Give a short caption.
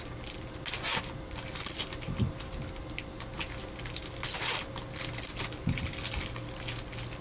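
Bowman baseball card packs being handled by hand: foil wrappers crinkling and tearing, and cards rustling and flicking as they are sorted, in many short, irregular crackles. A faint steady hum runs underneath.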